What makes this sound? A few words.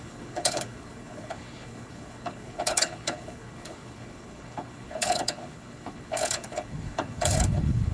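ratchet wrench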